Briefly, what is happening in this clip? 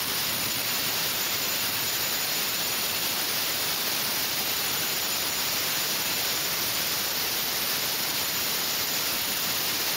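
Turbocharged engine running steadily at about 2,000 rpm under roughly three-quarters load, heard as a loud, even rushing noise with a steady high whine on top.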